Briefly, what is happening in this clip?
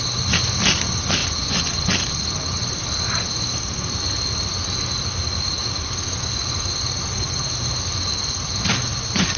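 A chorus of night insects trilling steadily at two high pitches.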